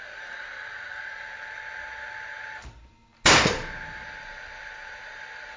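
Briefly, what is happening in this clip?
Pneumatic nail gun firing nails into wooden framing boards.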